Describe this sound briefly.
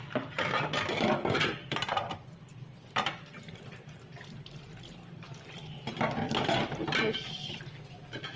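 Water running from a tap into a stainless-steel kitchen sink.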